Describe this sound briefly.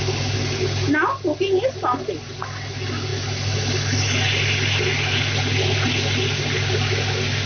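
Diced pumpkin frying in oil in an aluminium kadai, a steady sizzling hiss as it cooks down.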